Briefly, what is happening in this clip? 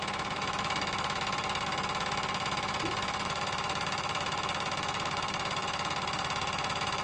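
A steady mechanical hum with hiss, holding many fixed pitches and never changing in level.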